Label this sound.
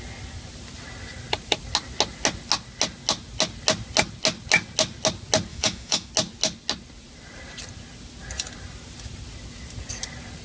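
hammer tapping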